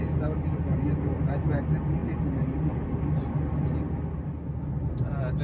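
Steady low rumble of road and engine noise inside the cabin of a Toyota Vitz 1.0 hatchback cruising at road speed, with faint talk over it.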